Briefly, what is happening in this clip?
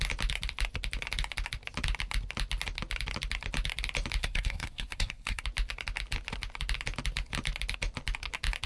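Fast, continuous typing on a GAS67 mechanical keyboard modded for a poppy, clacky sound: Akko CS White linear switches under ABS doubleshot keycaps, with a PE foam mod. It gives a dense, unbroken stream of sharp key clacks.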